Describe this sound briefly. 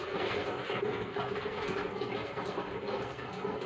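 Boiled ginger and lemon-peel infusion poured from a pot through a small sieve into a plastic jug.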